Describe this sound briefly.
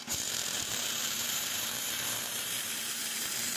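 Robotic MIG welding arc on steel truss sections: a loud, steady hissing arc noise.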